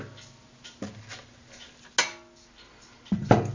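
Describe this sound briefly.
A plastic pail being set down inside an aluminium vacuum-chamber pot and the chamber's lid fitted on: about six sharp knocks, each with a short metallic ring.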